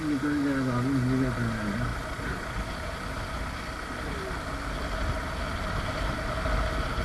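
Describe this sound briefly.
Suzuki Gixxer's single-cylinder engine running steadily while riding at moderate road speed, with road noise.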